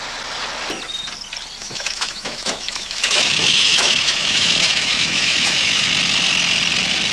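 A JAWA motorcycle engine, heard as a steady even noise on an old film soundtrack. It starts about three seconds in, after a few faint clicks, as the police rider gets the bike going.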